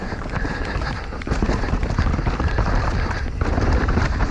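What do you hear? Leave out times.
Enduro mountain bike ridden fast down a rough trail: tyres running over rocks and dirt.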